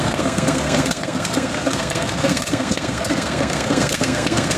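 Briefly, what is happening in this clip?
Small antique stationary gasoline engine running steadily, with repeated sharp exhaust beats over its continuous mechanical clatter.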